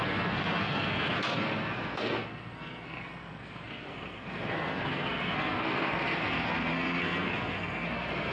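A 1950s police sedan's engine running as the car pulls up, then two car doors slamming a little under a second apart, about a second in. A steady noisy background follows.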